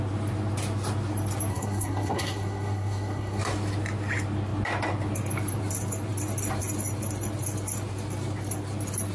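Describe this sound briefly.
Wooden rolling pin rolling out soft maida dough on a marble board, with scattered knocks of the pin and the jingling of glass bangles on the working wrist, over a steady low hum.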